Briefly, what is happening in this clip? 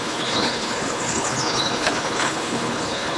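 Birds chirping over a steady background hum.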